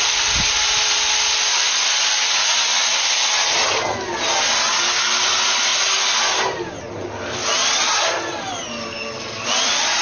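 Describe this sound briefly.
Steelcheng 950 W corded electric drill running at high speed with its chuck spinning in a bucket of water, throwing spray. The motor whine drops away and picks back up several times, the pitch falling and rising as it slows and speeds up again.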